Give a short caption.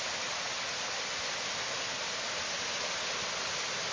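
Mountain stream rushing over rocks and small rapids, a loud, steady rush of water.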